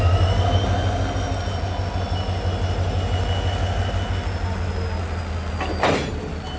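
WDP-4 diesel locomotive's EMD two-stroke engine running with a deep, steady drone while it creeps up to the coach, with a faint whine that rises and then falls in pitch. About six seconds in, a single short clank as the locomotive's coupler meets the coach.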